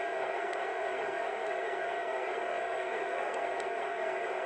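Steady diesel engine sound from the Lionel Chessie U30C's Proto-Sound 2.0 sound system, playing through the model's small speaker as an even hiss with a constant hum.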